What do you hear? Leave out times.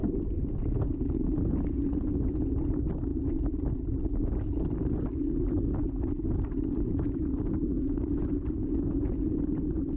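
Steady, muffled rumble of wind and rolling noise on a bike-mounted action camera as mountain bikes ride over a dirt track, with frequent small clicks and rattles from bumps in the track.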